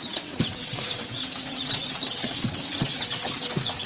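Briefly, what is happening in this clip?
A brood of several dozen newly hatched ducklings peeping constantly, many short high calls overlapping, over a dense crackle of small clicks and scratches.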